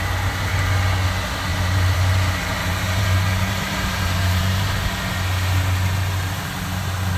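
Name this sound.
combine harvester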